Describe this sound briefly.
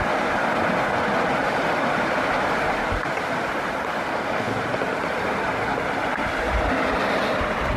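The flooding Tisza river rushing past in a steady, even wash of water noise, with a few faint ticks.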